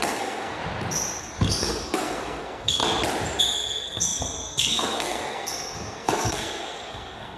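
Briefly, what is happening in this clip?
Squash rally.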